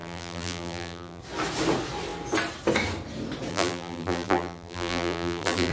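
Wooden spatula scraping and knocking against the inside of a serving bowl as the soup is stirred: a run of irregular short scrapes and taps.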